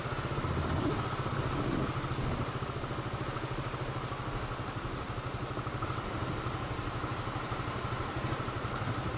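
Suzuki Raider 150's single-cylinder four-stroke engine running steadily as the motorcycle is ridden slowly and brought to a stop. It drops abruptly quieter shortly before the end.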